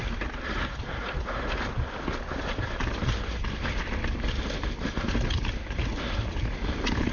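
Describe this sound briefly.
Mountain bike riding fast down a dirt forest trail: tyres rolling over earth and leaf litter, with continual rattling and knocks from the bike over roots and bumps.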